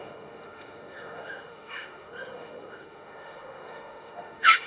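Podenco puppy giving a sharp, high-pitched yelp near the end while hunting for a rabbit in brush piles, with a fainter yip a couple of seconds earlier.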